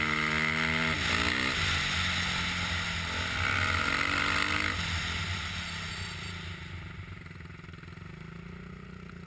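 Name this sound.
motorcycle engine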